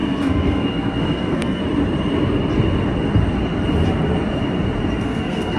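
A Kawasaki R160B subway car with Alstom propulsion running in a tunnel, heard from on board. The wheels rumble steadily on the rails, with a thin, steady high tone over them and a few faint clicks.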